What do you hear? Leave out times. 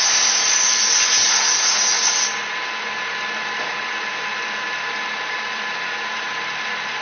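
TOS FN20 milling machine dry-cutting aluminium plate with an end mill, the spindle and cut making a steady whine with several even tones.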